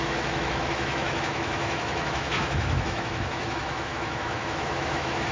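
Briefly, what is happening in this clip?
Steady mechanical hum with one constant tone, like a motor running. A few light knocks come through it from the aluminium window frame being handled.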